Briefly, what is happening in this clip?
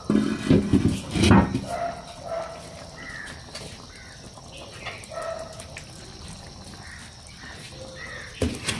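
Knocks and scrapes of a clay pot lid and a wooden spoon against an earthenware cooking pot, a few sharp knocks spread out.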